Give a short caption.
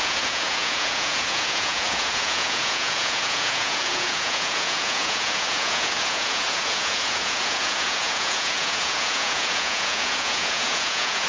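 Heavy rainstorm pouring down on garden foliage and paving, a dense, steady hiss that holds even throughout.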